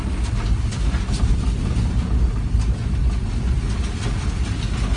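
Motor vehicle running, a steady low engine and road rumble with a few faint scattered ticks.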